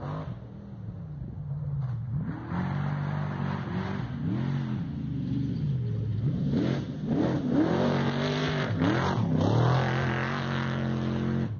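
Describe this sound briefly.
Off-road desert race vehicles speeding past on a dirt track, their engines revving and easing off so the pitch rises and falls again and again, with several passes.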